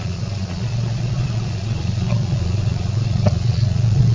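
A motor vehicle's engine running steadily, growing louder near the end, with a couple of faint clicks.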